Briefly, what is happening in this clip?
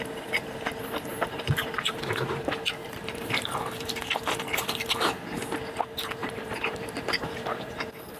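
Close-miked eating of crispy fried tacos dipped in broth.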